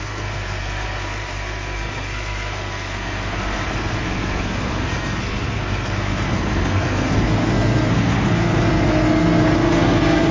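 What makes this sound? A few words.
truck engine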